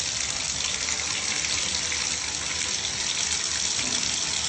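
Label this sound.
running water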